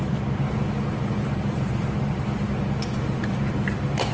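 Steady low mechanical hum of a kitchen appliance, with a few light ticks and one sharp clink about four seconds in as salt is spooned from a plastic jar into a cooking pot.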